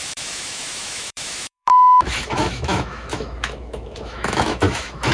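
Television static hiss for about two seconds, cutting out abruptly. Then a short, steady, single-pitched beep, followed by irregular clicks and rustling handling noises.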